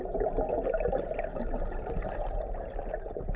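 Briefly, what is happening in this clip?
Underwater bubbling and gurgling from a freediver exhaling a stream of air bubbles, heard underwater, steady throughout.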